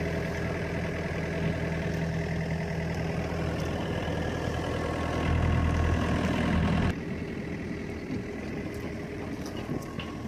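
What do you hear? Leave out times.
Komatsu PC50MR-2 midi excavator's diesel engine idling steadily.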